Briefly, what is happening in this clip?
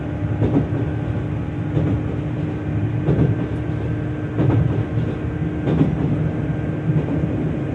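Izukyu 2100 series electric train running, with the low-pitched hum of its Tōyō Denki TDK806-series traction motors (an MT54-like sound) and gear whine holding a near-steady pitch.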